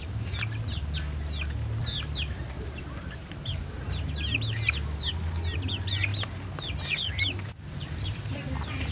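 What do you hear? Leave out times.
Birds chirping in quick bursts of short, high, falling notes, over a steady high-pitched hum.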